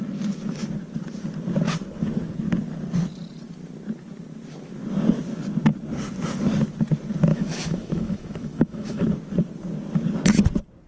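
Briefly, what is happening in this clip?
Kitten purring steadily close to the microphone, mixed with rustling and clicks from hands and fur being handled.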